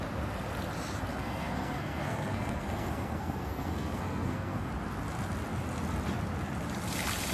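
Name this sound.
fountain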